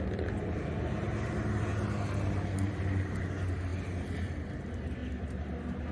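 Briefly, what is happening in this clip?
Race car engines running on the circuit, several engine notes rising and falling in pitch as cars pass.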